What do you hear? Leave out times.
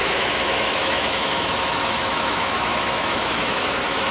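SandingMaster KSB-900 wide belt sander running: a steady whirring rush of its motors and moving abrasive belt.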